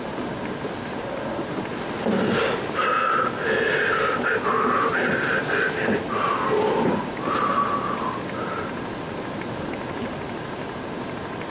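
Soft, breathy whistling under the breath: a few wavering notes that step up and down in pitch for about six seconds, starting just after a light click about one and a half seconds in.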